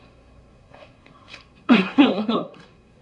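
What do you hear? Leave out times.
Close-up chewing and biting of crispy fried chicken drumsticks, with many short, irregular crunches.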